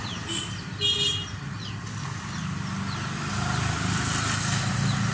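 A motor vehicle engine running steadily with a low hum, with short high chirps scattered over it.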